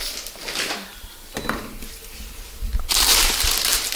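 Plastic packaging rustling and crinkling as groceries are handled on a kitchen counter, with a louder crinkle about three seconds in.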